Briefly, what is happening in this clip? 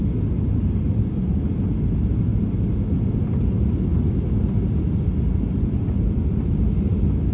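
Steady jet airliner cabin noise heard from a window seat over the wing: an even, low rumble of engines and rushing air during the descent toward landing.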